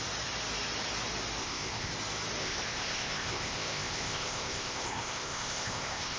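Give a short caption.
Pressure-washer wand spraying water into the pile of a soapy wool rug: a steady, even hiss of water spray, with a faint low hum underneath.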